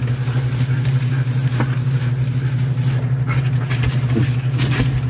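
Siberian huskies and a small dog crowding close for food, making short dog noises among small knocks and clicks, over a steady low hum.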